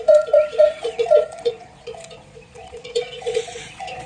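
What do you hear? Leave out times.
Metal bells on browsing camels clinking irregularly, several bells at a few fixed pitches, in clusters as the animals move their heads and bodies while feeding.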